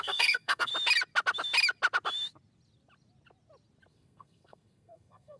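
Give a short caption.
Gray francolin (teetar) calling.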